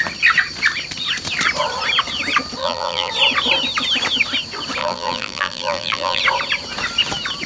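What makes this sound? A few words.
chicken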